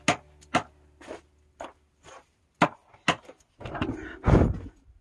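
Hammer blows on wood, about two a second with a gap in the middle, then a louder scraping rustle about three and a half seconds in.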